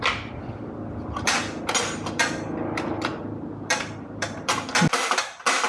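Sharp metallic clicks and clinks, about a dozen in a few seconds, as a steel heater-valve arm is worked by hand onto a replacement air-cooled VW heat exchanger, over a low hum that cuts off about five seconds in.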